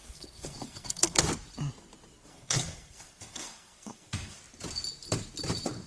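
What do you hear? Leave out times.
A string of irregular knocks, clicks and scuffs, about eight in all.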